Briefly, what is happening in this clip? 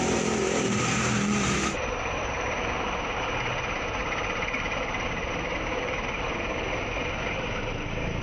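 Heavy diesel engines of a dump truck and a crawler bulldozer working while the truck's raised bed tips out soil.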